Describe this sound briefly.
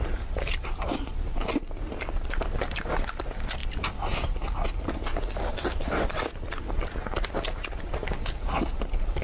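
Close-miked eating sounds of soft cream cake: a dense run of wet mouth clicks and smacks while chewing, with a plastic spoon scraping and digging through the cake.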